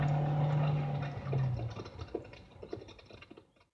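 Old-time radio drama soundtrack between lines of dialogue: a low steady hum for about two seconds, then scattered light clicks. It fades and cuts to silence just before the end.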